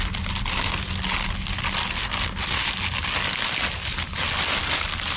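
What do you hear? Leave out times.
Parcel packaging being unwrapped by hand: continuous crinkling and rustling with many small crackles, over a low background hum.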